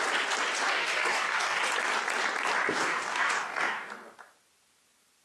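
Audience applauding, dying away about four and a half seconds in.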